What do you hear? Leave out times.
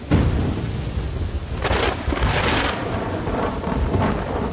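Storm and floodwater noise: a dense rumbling hiss, heaviest in the low end like thunder and heavy rain.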